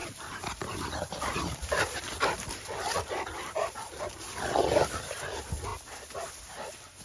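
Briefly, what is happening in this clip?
Cane Corsos and a pit bull play-fighting on pine straw.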